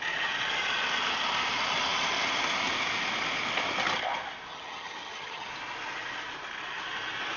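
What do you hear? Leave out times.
Model train running on its track: the electric motor whirs steadily and the wheels rattle on the rails.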